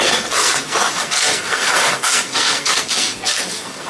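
Scissors cutting through brown construction paper: a run of crisp snips, about three a second.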